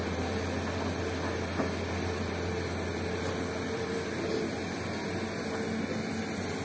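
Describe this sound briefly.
Komatsu hydraulic crawler excavator's diesel engine running steadily while it digs rock and loads a dump truck, with a few sharp knocks of the bucket and rock.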